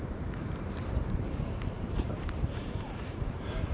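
Wind rumbling on the microphone: a steady low noise with a few faint ticks and brief faint tones over it.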